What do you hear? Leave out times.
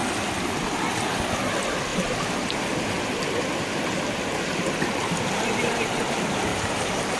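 Shallow, fast rocky stream running over stones and boulders: a steady rush of water.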